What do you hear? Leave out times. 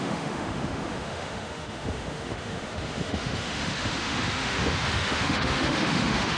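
Heavy beach-break surf crashing and whitewater washing up the shore, with gusty wind buffeting the microphone.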